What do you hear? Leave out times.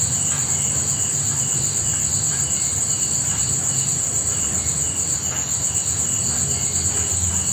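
Insect chorus: a steady, shrill, high-pitched drone with rhythmic chirping pulsing through it, typical of crickets.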